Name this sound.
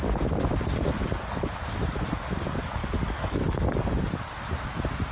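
wind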